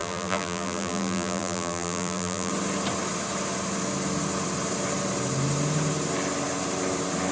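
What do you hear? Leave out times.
Truck engines idling steadily under a constant hiss.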